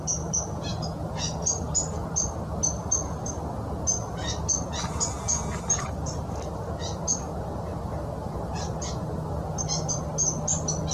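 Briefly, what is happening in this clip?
Small birds chirping: many short, high chirps in irregular runs, over steady low background noise with a faint hum.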